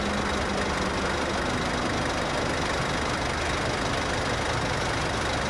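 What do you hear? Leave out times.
Level-crossing warning bells ringing steadily while the barriers stay down.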